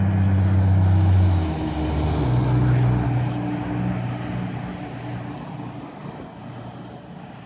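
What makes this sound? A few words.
siren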